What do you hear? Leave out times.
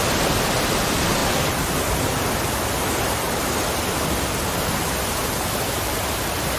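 Waterfall pouring down a rock face: a steady, loud rush of falling water that cuts in suddenly.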